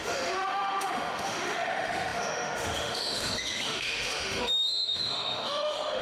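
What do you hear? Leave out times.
Basketball bouncing on a hardwood court, with players' shouts and sneaker noise echoing through a large sports hall.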